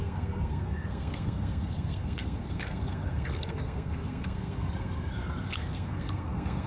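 Birds chirping over a steady low rumble, with a few sharp clicks scattered through.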